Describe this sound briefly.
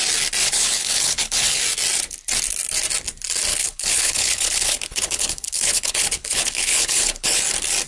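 Velcro hook-and-loop strips being peeled apart in long pulls: a dense ripping made of many close-packed clicks, with brief breaks between pulls.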